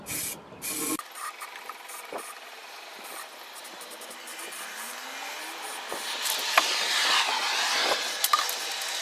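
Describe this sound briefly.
Aerosol spray-paint can hissing as red paint goes onto a clear plastic jar.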